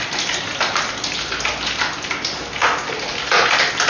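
Orange cream being stirred briskly in a metal bowl to work in cold butter: wet swishing and scraping strokes at an uneven pace.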